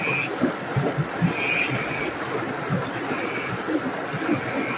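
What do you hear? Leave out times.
River rapids.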